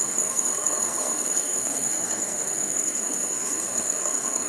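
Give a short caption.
Steady, high-pitched chorus of crickets trilling.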